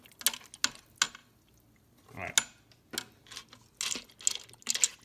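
Slotted plastic spoon stirring penne in broth in a stainless steel Instant Pot inner pot, knocking and clicking irregularly against the pot. The noodles are being pushed under the liquid.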